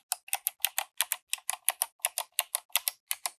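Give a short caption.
Fast, continuous typing on a K-Type mechanical keyboard with Kailh BOX Navy clicky switches and SA Pulse keycaps.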